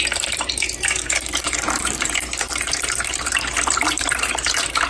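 Water trickling and dripping from the loosened cap of an upside-down plastic bottle into a plastic basin, with many small irregular drips: the soaking water draining out of the orchid's potting mix.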